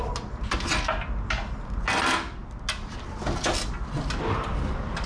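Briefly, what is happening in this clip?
Light metallic clinks, taps and knocks as a stainless-steel licence plate bracket and its nuts and washers are handled and fitted by hand.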